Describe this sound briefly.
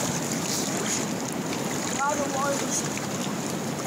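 Steady rush of running water.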